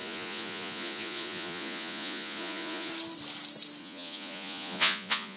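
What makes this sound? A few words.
water spray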